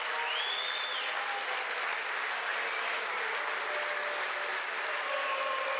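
Large audience applauding steadily at the end of a talk.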